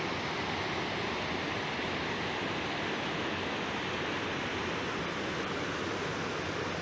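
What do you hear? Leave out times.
Small waterfall rushing steadily over rock ledges into a pool, a dense even wash of water noise.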